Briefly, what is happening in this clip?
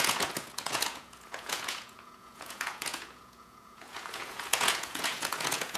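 Plastic potato chip bag crinkling in irregular bursts as it is handled and turned over, with short pauses between.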